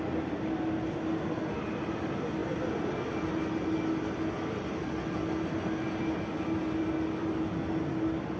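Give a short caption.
Steady indoor shopping-mall ambience: a constant low hum over an even wash of background noise, with no distinct events.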